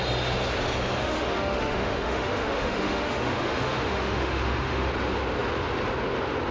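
Steady roar of a Boeing 777 freighter's twin GE90 jet engines as the airliner rolls out down the runway just after touchdown.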